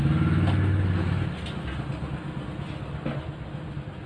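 A steady low engine hum, loudest for about the first second and a half and then fading away, with the end of a spoken word at the very start.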